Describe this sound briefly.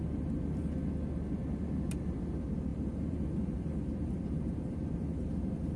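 Jet airliner cabin noise on the landing approach.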